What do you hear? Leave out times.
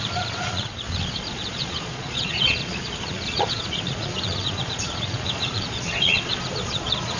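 A mother hen scratching and pecking through dry leaf litter, with rustles and clicks, while her chicks give repeated short high peeps.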